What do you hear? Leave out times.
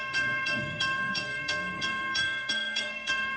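Steam locomotive approaching slowly in the distance.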